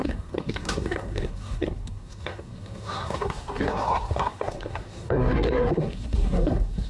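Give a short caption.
Boiled potatoes being pressed through a stainless steel potato ricer: soft, crackly squishing as the potato is forced through the perforated basket, with small metal clicks from the ricer, in several bouts of pressing.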